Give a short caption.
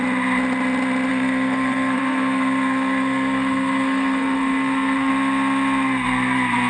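Onboard sound of a twin-cylinder Minitwin race motorcycle at race pace, the engine note rising and falling as it is ridden hard.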